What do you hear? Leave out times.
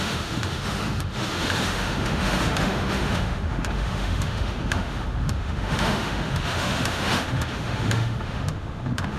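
Heavy rain hitting a car's windscreen and roof in a storm, heard from inside the cabin: a dense rush of rain with many sharp drop impacts and a few louder gusty swells, over the low road noise of the moving car.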